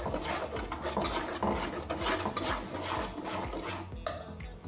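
Metal spatula stirring and scraping a thick spiced onion masala around a kadhai, in a run of quick scraping strokes against the pan. The strokes die away about four seconds in, with one sharp tap.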